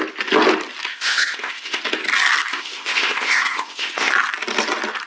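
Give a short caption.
Hands crushing and crumbling brittle dry soap pieces: dense crunching and crackling made of many sharp little snaps, in three long bouts with short near-silent pauses between them.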